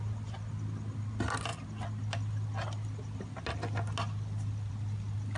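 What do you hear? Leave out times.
A steady low hum, with a handful of light clicks and taps scattered through it as the wiring and alligator clips of an ignition test rig are handled.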